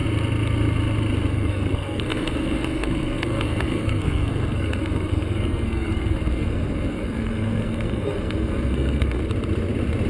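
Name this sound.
motorcycle engine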